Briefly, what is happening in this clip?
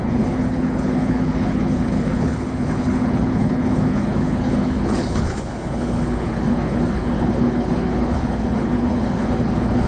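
Scania N230UD double-decker bus under way, heard from inside the saloon: a steady diesel engine drone with road and body noise.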